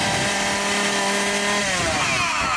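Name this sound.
chainsaw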